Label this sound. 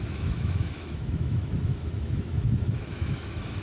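robot motor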